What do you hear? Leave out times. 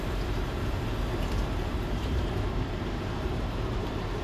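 Scampi sauce simmering in a stainless steel skillet on an induction cooktop: a steady low hiss throughout.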